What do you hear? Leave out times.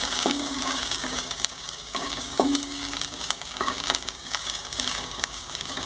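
Onions, green chillies and curry leaves sizzling in hot oil in a non-stick pan, with a spatula stirring them and knocking against the pan about a dozen times, each knock leaving a short low ring.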